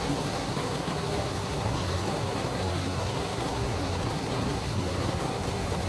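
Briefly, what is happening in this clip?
Multi-head computerized embroidery machine running, its many needle heads stitching at high speed in a rapid, steady mechanical rattle over a low motor hum.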